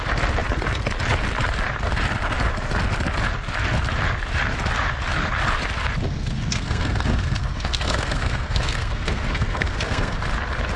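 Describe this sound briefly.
Steady wind rumble buffeting a GoPro action camera's microphone while a mountain bike is ridden, with the hiss and small rattles of tyres rolling over the trail underneath.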